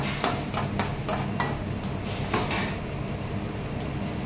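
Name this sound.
spoon on pan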